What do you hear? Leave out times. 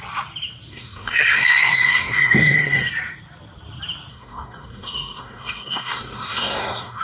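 Steady high-pitched insect drone.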